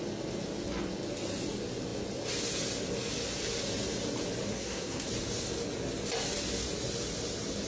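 Boiled octopus tentacle sizzling as it roasts in a little oil in a nonstick frying pan. The sizzle briefly gets louder about two and a half seconds in, and there is a short knock about six seconds in.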